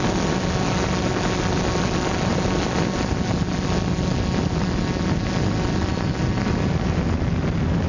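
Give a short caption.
DJI Phantom quadcopter's propellers and motors buzzing steadily in flight, picked up by the camera slung beneath it.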